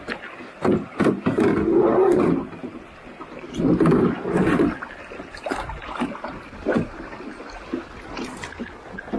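Knocks, clicks and scrapes of a paddle and the hull of a Placid Boatworks Oseetah pack canoe as a paddler grips the gunwales and climbs into the wet, muddy boat. Two longer, rough, low sounds come around two seconds and four seconds in.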